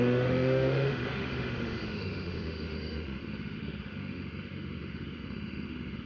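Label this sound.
motorcycle engine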